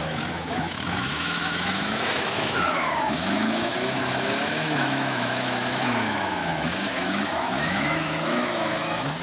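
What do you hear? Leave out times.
Off-road pickup truck engine revving up and down repeatedly as the truck churns through deep mud, with a high wavering whine over it.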